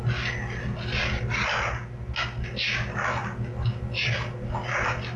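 A person sniffling and breathing hard in short noisy sniffs, roughly two a second, over a steady low hum in the room recording.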